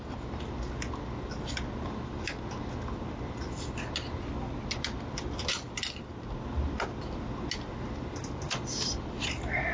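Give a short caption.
Scattered light clicks and knocks, a dozen or so at irregular intervals, as a hand and a long metal tool work among the rubber hoses and plastic fittings of a car's engine bay, over a low steady hum.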